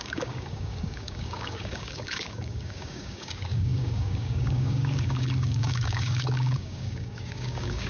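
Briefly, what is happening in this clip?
Hands squelching and kneading a wet slurry of crumbled sand and cement in a tub of water, with irregular squishes and splashes.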